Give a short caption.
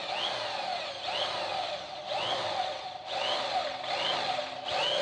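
Electric drill boring a hole through thick plywood.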